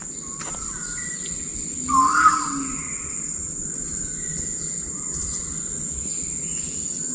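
An Asian koel calls loudly about two and a half seconds in. Deep pigeon coos come twice, and other birds whistle faintly over a steady high-pitched insect drone in tropical forest.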